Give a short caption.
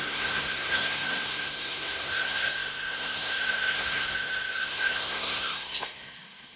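Handheld electric paint spray gun running and spraying paint: a loud steady hiss of air with a high steady whine.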